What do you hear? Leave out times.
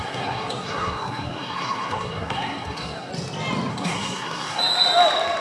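Basketball game in a gymnasium: a ball bouncing on the hardwood court and sneaker and play noise throughout.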